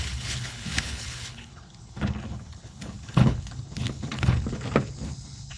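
Plastic bag rustling for the first second and a half as mackerel carcasses are pulled out. After that, scattered clinks and knocks of a wire crab trap and its bait cage as the bait is stuffed in, the sharpest about halfway through.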